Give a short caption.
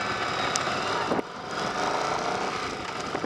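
Yamaha XV750 Virago's air-cooled V-twin engine running under way on the road, its pitch rising and falling with the throttle through the bends, over steady wind and road noise.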